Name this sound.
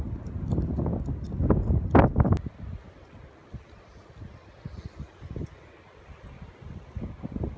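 wind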